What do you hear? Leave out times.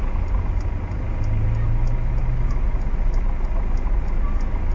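Steady low rumble of a car engine idling with surrounding traffic noise, heard from inside a car through a dashcam, with a faint regular ticking.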